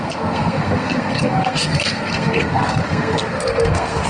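Eating at a steel plate of puffed rice and omelette: faint, irregular small clicks and crackles, a few seconds apart.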